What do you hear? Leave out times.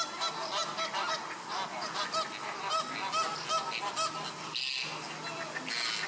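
Flock of Caribbean flamingos calling: a continuous chatter of short, goose-like honks overlapping one another.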